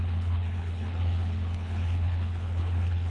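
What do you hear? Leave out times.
A harbour ferry's engine running steadily while underway, a deep, even drone, with the rush of water along the hull.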